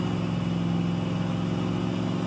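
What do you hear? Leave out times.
An old Dodge pickup truck's engine running steadily while driving, heard from inside the cab.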